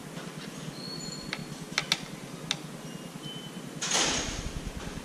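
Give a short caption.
Small clicks and taps of drawing tools being handled and set down on a wooden tabletop.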